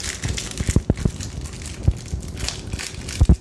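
Crinkling, crackling handling noise, with three soft low thumps about half a second in and two more about three seconds in.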